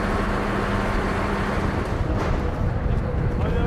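A mobile crane truck's engine running with a steady low hum over a wash of open-air noise; the hum breaks off about halfway through.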